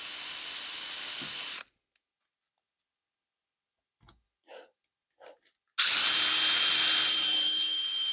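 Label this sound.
cordless drill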